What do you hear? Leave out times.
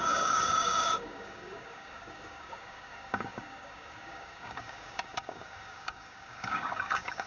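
Scuba diver breathing through a regulator underwater.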